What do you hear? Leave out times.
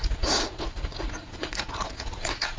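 Close-miked chewing.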